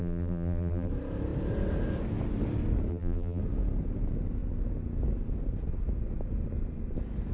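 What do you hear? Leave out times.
Honda Africa Twin DCT's parallel-twin engine running at road speed, with heavy wind noise on the microphone.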